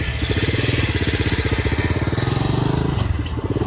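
Gas-Gas Gorilla 110 mini bike's 110 cc engine running close by and pulling away, its revs climbing and then dipping about three seconds in.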